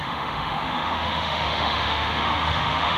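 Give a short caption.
Road traffic.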